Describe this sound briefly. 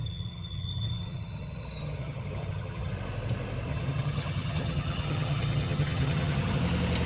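Historic rally car engine running, growing louder.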